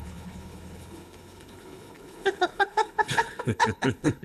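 A low engine rumble fades away early on. About two and a half seconds in, a voice breaks into coughing, in quick repeated bursts of about four a second.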